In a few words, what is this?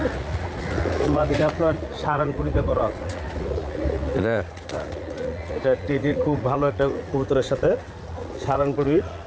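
pigeon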